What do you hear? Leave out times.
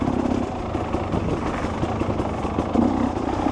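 Off-road dirt bike engine running as it is ridden.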